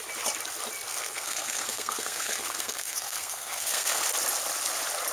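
Water splashing and sloshing as a pack of dogs wades along the shallow edge of a pond, over a steady outdoor hiss.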